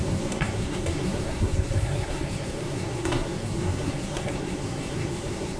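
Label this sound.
computer mouse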